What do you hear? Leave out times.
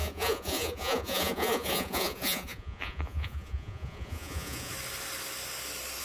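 A hammer rapidly tapping a wooden wedge into the axe head's eye, ending in a few harder blows. After a short pause, a Japanese pull saw cuts through the hardwood handle end in rhythmic strokes.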